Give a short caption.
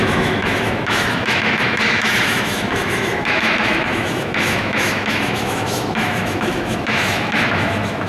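Chalk writing on a chalkboard: short scratchy strokes with many sharp taps where the chalk meets the board, irregular, as handwritten words are written out.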